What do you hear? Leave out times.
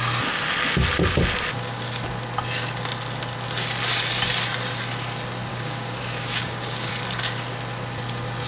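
Beaten egg sizzling in a square nonstick egg-roll pan while two spatulas fold and roll it, with scattered clicks and taps of the spatulas against the pan.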